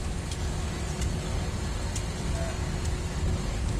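Jet airliner cabin noise while taxiing: a steady low rumble of the engines and airflow under a faint constant hum, with a few faint ticks or rattles from the cabin.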